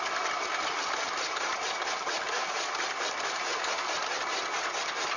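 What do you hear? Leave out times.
Flywheel chaff cutter (toka machine) chopping green fodder stalks.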